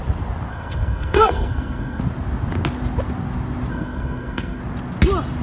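An oversized tennis ball being kicked on a hard court: a few sharp knocks, the loudest about one and a half seconds in, over a steady low rumble. A short shout comes with the loudest knock, and another comes near the end.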